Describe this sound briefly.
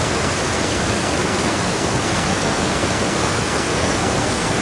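River rapids and small falls rushing through a narrow rock gorge: a steady, loud rush of whitewater.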